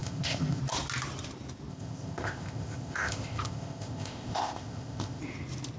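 Thin aluminium soda-can wall crinkling and cracking as it is squeezed and stretched by hand, with a few separate sharp clicks.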